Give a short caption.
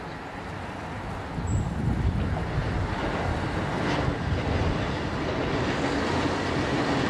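A train running by on the tracks: a steady rumble with wheel clatter.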